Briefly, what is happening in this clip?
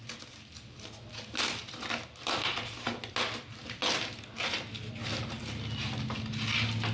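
Cardboard packaging on a reel of kite string being torn and crumpled by hand.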